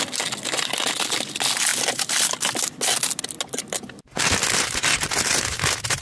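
Clear plastic LEGO parts bags crinkling and tearing as they are handled and pulled open: a dense run of sharp crackles, with a short break about four seconds in.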